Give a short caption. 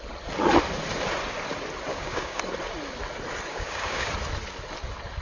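Water splashing and churning as a large antelope thrashes in a river during an attack.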